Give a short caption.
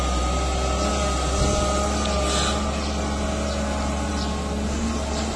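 Caterpillar 320C hydraulic excavator's diesel engine running steadily under load as the arm lifts and swings a bucket of soil.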